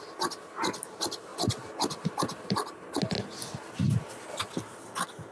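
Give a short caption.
Large tailor's shears snipping through shirt fabric along chalk lines.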